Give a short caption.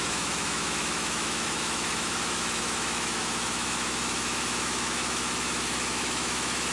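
Van's RV-9A light aircraft's piston engine and propeller running steadily on the ground while the new engine is being run in; the note edges up slightly over the run.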